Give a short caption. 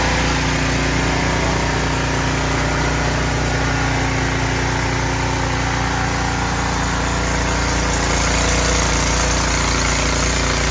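Ariens RapidTrack Platinum 28 SHO two-stage snowblower engine running steadily.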